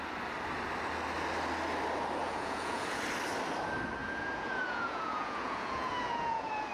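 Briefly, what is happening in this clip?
An emergency ambulance siren on a Renault Master ambulance sounds a slow wail.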